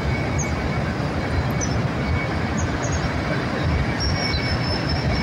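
Street traffic rumble, low and steady, with a few faint high chirps over it.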